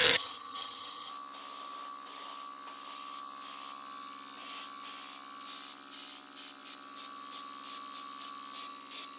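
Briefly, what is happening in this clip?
Airbrush spraying thinned metallic silver paint with a hiss.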